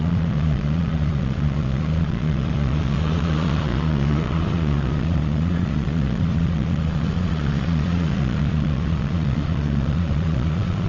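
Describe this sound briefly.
Stop-start city traffic: scooter and car engines idling together in a steady low hum.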